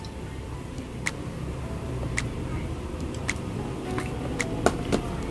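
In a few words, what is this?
background noise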